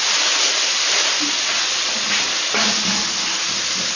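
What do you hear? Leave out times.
Chopped onion and grated garlic sizzling steadily in hot oil in a nonstick pan.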